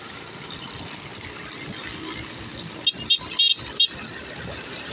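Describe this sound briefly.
Motorcycle under way in traffic: engine running, with road and wind noise on the microphone.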